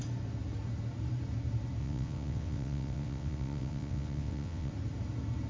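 Dodge Durango engine idling steadily after a thermostat replacement and coolant refill, with a short click right at the start.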